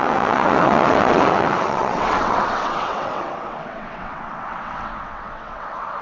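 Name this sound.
car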